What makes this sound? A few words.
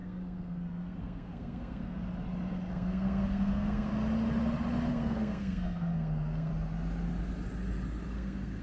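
engine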